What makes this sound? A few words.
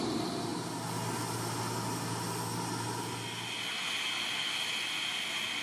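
steam vent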